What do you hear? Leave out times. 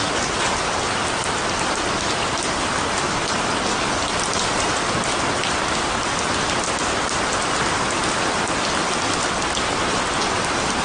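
Heavy rain falling steadily: an even, unbroken hiss with scattered sharper drop hits.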